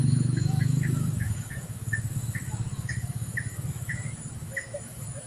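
A low motor hum that drops away about a second in, followed by a string of about a dozen short high chirps, roughly two a second.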